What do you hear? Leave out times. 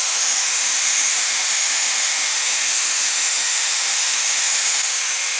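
A few faint clicks.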